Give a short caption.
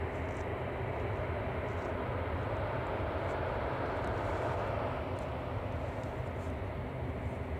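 Jet engines of taxiing airliners running at low taxi power.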